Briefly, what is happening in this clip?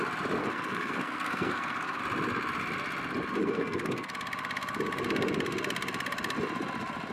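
Single-cylinder diesel engine of a two-wheel walking tractor (power tiller) running hard with a rapid, steady firing beat as it pulls a trailer loaded with rice sacks through mud.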